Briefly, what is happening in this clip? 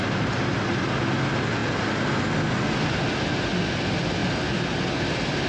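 Steady running noise of a narrow-gauge passenger train in motion, heard from inside the carriage.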